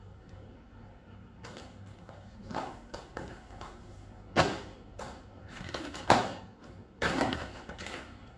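Small cardboard gift box being handled: soft scraping and tapping, then several sharp knocks and rustles, the loudest a little past halfway, as it is knocked against and laid on a pile of plastic-wrapped stationery.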